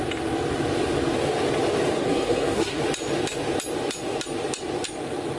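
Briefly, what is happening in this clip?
A hand sledge hammer strikes a red-hot leaf spring on a block anvil.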